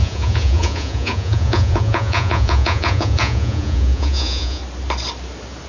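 A stick clicking against a small plastic cup of acrylic paint: a run of sharp clicks that quickens to several a second, stopping about three seconds in.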